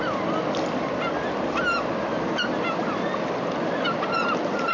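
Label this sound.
seagull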